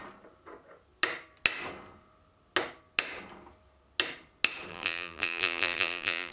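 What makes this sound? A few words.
metal clinks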